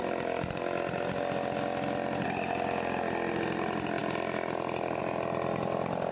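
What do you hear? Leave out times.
Large 105 cc gasoline chainsaw with a 30-inch bar running.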